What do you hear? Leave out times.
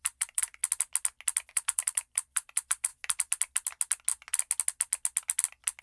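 Fast typing on an MMStudio Class80R2 mechanical keyboard with Gateron EF Grayish tactile switches and KDA-profile PBT keycaps, its built-in solenoid clicking along with the keystrokes.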